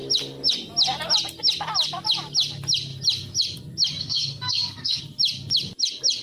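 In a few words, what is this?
bird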